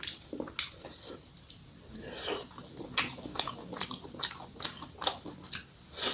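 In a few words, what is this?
chewing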